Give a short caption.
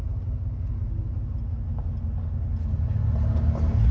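A 1970 Ford pickup's engine running, heard from inside the cab.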